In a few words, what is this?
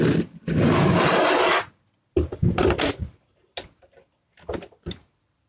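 circuit board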